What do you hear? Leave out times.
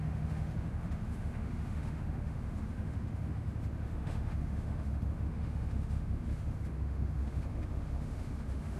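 Tugboat's diesel engine running with a deep, steady rumble.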